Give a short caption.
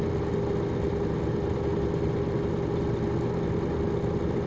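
Detroit Diesel Series 60 diesel engine of an MCI D4000 coach running steadily at constant revs, heard from inside the bus: a low drone with a steady tone over it.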